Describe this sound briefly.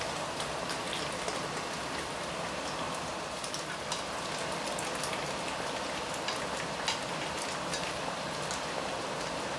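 Frying pan of beef rouladen sizzling in their braising liquid on the hob: a steady hiss with small crackles and pops.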